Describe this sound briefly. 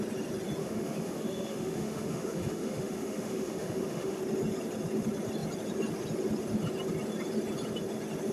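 Cabin noise of a small high-wing propeller plane in flight: a steady engine and propeller drone with an even rushing noise.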